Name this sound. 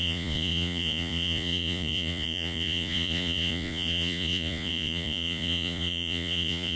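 cricket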